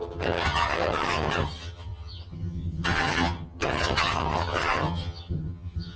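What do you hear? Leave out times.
Polyester ratchet-strap webbing being dragged out from under an IBC tote and over the trailer's metal side rail, in a series of short rubbing swishes, about eight of them.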